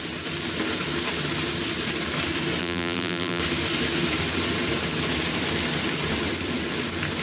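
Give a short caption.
Chicken, tofu and salted mustard greens sizzling in a hot wok as they are stirred and turned with a wooden spatula.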